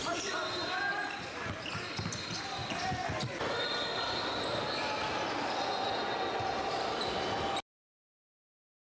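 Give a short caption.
A basketball dribbling and bouncing on a hardwood gym floor, with indistinct voices and shouts echoing through a large hall.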